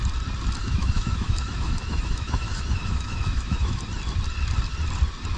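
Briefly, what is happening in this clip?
Wind buffeting the microphone in a steady, gusting rumble, with the wash of surf breaking on the beach behind it.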